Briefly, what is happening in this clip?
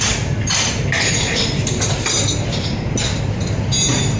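Restaurant room sound: a steady low hum with frequent sharp clinks and clatter of dishes and cutlery.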